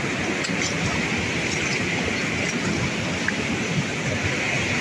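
Steady rush of a rocky mountain stream, an even hiss of flowing water.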